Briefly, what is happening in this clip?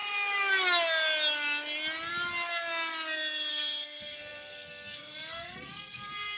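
Radio-controlled model airplane's engine buzzing in flight. Its pitch rises and falls with each pass and throttle change.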